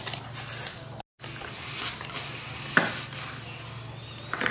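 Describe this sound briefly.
Scattered clicks, taps and rubbing of hands handling objects.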